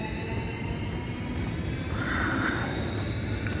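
Distant vehicle drone: steady background noise with several faint high whining tones that drift slowly in pitch, swelling a little past the middle.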